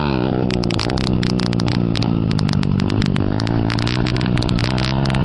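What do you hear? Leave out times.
Small four-stroke Honda CRF80 and CRF100 dirt bike engines running, their pitch rising and falling with the throttle as the bikes ride and hit jumps.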